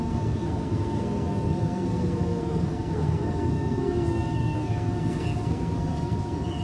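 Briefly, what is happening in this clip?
Interior sound of an SMRT Kawasaki C151 train.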